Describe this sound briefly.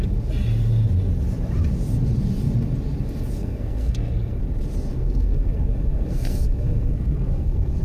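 Haval Jolion driving, heard from inside the cabin.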